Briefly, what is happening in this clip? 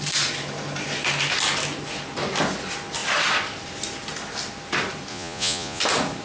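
Paper rustling with soft taps and knocks as a sheet of paper is pressed and smoothed flat against a chalkboard.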